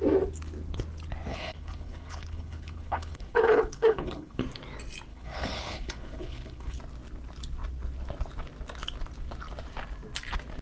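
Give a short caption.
Close-miked eating: two people biting and chewing cheesy chicken pizza and chicken fried noodles, with many short wet smacks and clicks scattered throughout.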